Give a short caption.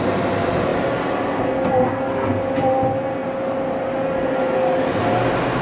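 Daewoo Puma 240-B CNC lathe spindle running at 2500 RPM: a steady whine over a loud, even hiss.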